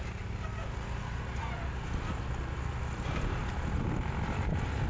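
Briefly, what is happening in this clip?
Road noise of vehicles driving: a steady low rumble of engines and tyres.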